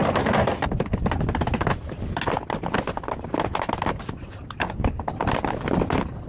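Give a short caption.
Hand screwdriver working screws out of the plastic base of an LG dehumidifier, with irregular clicks, taps and knocks of the tool and gloved hands on the hollow plastic housing.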